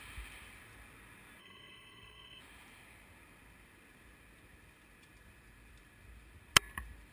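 Steady low background of a large group of cyclists riding past on city pavement, with a low rumble under it. A single sharp click about six and a half seconds in is the loudest sound, followed by a smaller click or two.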